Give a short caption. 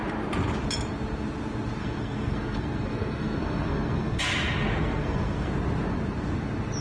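Plastic injection moulding machine running with a steady low mechanical hum.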